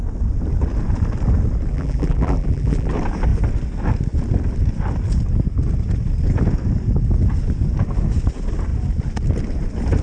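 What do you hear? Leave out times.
Wind buffeting a helmet-mounted camera's microphone and the low rumble of mountain-bike tyres rolling down a rough dirt trail, with scattered knocks from the bike.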